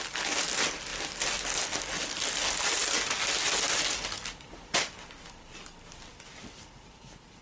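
Packaging crinkling and tearing as a T-shirt is unwrapped by hand, dense and continuous for about four and a half seconds, then stopping, with one sharp snap a little after four and a half seconds in.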